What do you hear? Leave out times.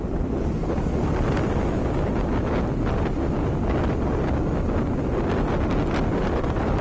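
Loud wind rushing and buffeting over the microphone of a rider on a moving motorbike, a steady low rumble broken by frequent short gusts.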